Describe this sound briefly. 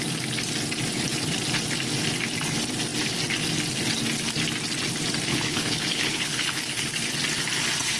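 Whole round scad (galunggong) frying in hot oil in a pan: a steady, dense sizzle and crackle of spitting oil.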